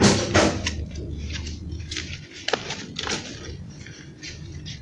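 A sheet of paper rustling and crinkling as it is handled, folded and creased into a paper popper, with a louder crackle about a quarter of a second in and a run of smaller crinkles after it.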